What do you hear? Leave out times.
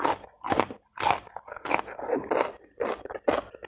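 Close-miked chewing of a mouthful of rice and side dishes.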